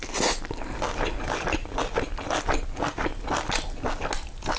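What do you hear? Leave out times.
Close-miked biting and chewing of soft dumplings dipped in chili sauce: a dense run of wet mouth clicks and smacks.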